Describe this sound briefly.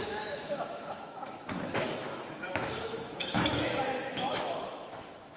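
Handballs repeatedly bouncing and thudding on a wooden sports-hall floor as players dribble, pass and shoot, with indistinct shouts and chatter from the players ringing in the large hall.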